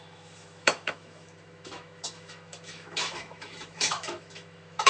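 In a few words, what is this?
dishes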